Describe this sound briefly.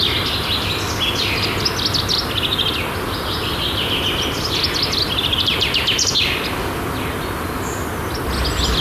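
Forest birdsong.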